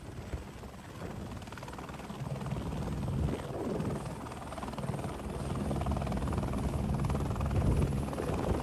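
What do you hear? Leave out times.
Airbus H125 helicopters running on the ground, their single turboshaft engines and rotors making a steady, loud beat.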